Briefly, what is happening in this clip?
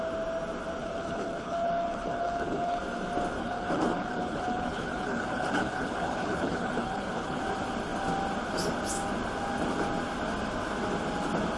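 Toei 5300-series electric train running along the line, heard from inside the cab.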